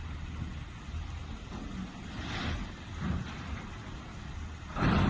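Reach stacker's diesel engine running with a steady low hum, with a short loud rushing burst about five seconds in and a fainter one about two and a half seconds in.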